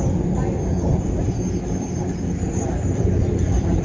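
Indistinct crowd chatter over a steady low rumble.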